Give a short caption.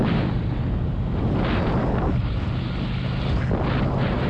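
Adventure motorcycle engine running at low road speed, its note shifting a few times as the rider changes speed, with gusts of wind buffeting the microphone.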